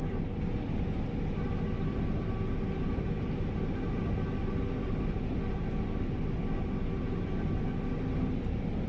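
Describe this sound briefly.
New Holland CR 5.85 combine harvester running steadily while harvesting, heard from inside the cab: a constant low rumble with a faint whine that comes and goes.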